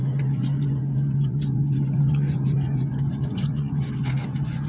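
A parked car's engine idling with a steady low hum. Over it come small wet clicks of chewing and the crinkle of a foil burrito wrapper.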